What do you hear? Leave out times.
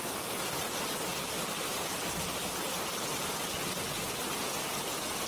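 Steady rain falling, an even hiss of many drops with scattered sharper drop hits.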